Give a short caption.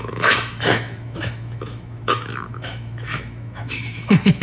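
Chow chow puppy growling and barking several times.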